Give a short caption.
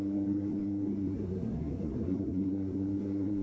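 Motorcycle engine heard from the rider's seat, its pitch falling steadily as the bike slows from high speed.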